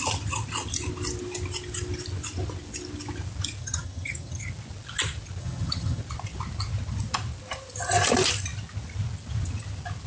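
Raccoons faintly chewing and crunching dry food, with scattered small clicks. There is one sharp click about five seconds in, and a louder scraping rustle about eight seconds in.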